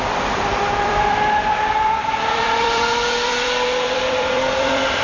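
Lamborghini Aventador V12 with an aftermarket Inconel Brilliant exhaust accelerating steadily, its engine note rising slowly and evenly through a gear, heard from inside the car in a road tunnel.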